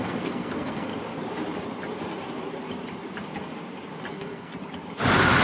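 A miniature ride-on train running away along the track, its sound fading, with faint light ticking a few times a second. About four and a half seconds in, the sound cuts suddenly to a much louder, steady rushing noise from another ride-on train running past.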